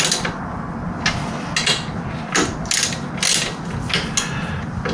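Hand ratchet wrench clicking in short runs, roughly two a second, as the bolts joining a motorcycle's crash bars and skid plate bracket are run back in.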